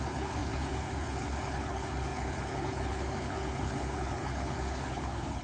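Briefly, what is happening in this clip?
Heavy diesel engine of construction machinery running steadily with a deep drone.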